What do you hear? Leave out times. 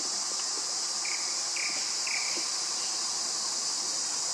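A steady, high-pitched insect chorus drones without a break.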